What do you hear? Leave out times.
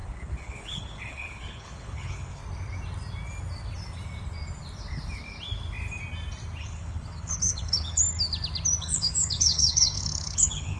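Songbirds singing in short chirping phrases.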